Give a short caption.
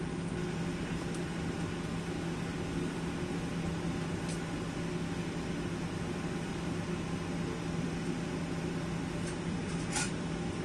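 Steady hum inside the cabin of a Boeing 737-800 taxiing with its CFM56 engines at idle, a constant low drone over the hiss of the cabin air, with a few faint clicks.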